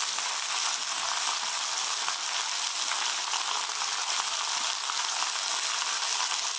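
Venison steaks frying in hot ghee in a cast-iron skillet: a steady sizzling hiss with fine crackles and pops.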